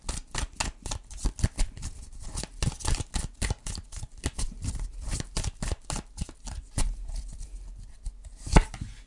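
A tarot deck being shuffled by hand, overhand: a quick, uneven patter of cards slapping against each other, several a second, with one sharper click near the end.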